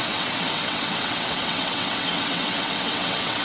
a computer rack with a few computers, servers and routers operating in it. hypnotic ring of a grinding fan bearings, air flow fizz and flickering shower of data bleeps.
Poznan, Poland, 4 July 2014, 12:25